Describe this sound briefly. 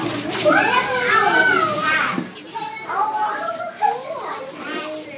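Young children's voices talking and chattering.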